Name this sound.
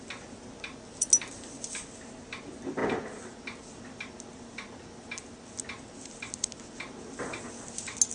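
wig beads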